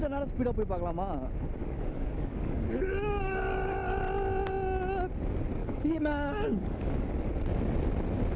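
A man's voice singing long held notes, sliding in pitch at first, over a steady rush of wind and road noise from a moving motorcycle.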